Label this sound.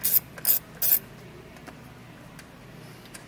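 ratchet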